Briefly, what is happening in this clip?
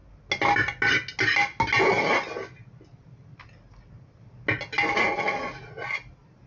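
Metal spoon scraping and clinking against a pressure cooker and a steel plate as cooked beef is spooned out, in four bursts of scraping and knocks.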